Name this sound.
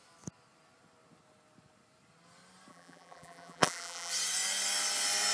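snowmobile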